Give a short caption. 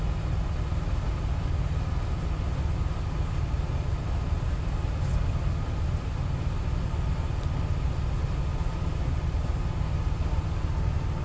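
Sewer hydro-jetter's engine and high-pressure pump running steadily, a low drone driving the water jet through the sewer line.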